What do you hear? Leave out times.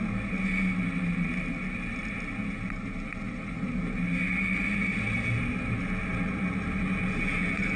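Steady rumble of a vehicle driving along an asphalt street, with engine and road noise heard close up from a camera mounted low on the vehicle.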